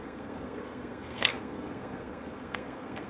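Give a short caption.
Handling of an old compact film camera's plastic body.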